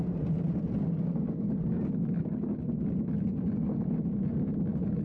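Gravity luge carts rolling down a concrete track: the wheels make a loud, steady rumble, heard from on board the filming rider's own cart.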